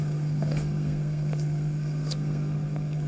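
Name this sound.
dog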